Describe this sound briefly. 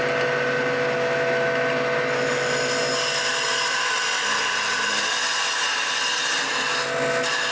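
Wood lathe running while a lathe duplicator's cutter shaves a spinning French rolling pin: a steady motor hum under a scraping cutting noise. The cutting noise breaks off briefly a few times as the cutter is moved along the template.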